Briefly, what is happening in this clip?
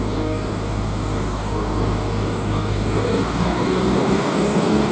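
NIR Class 4000 diesel multiple unit standing at the platform with its diesel engines idling steadily.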